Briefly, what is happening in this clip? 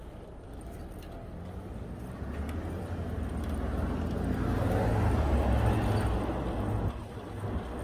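Street traffic and road noise heard from a moving bicycle, a steady low rumbling hiss.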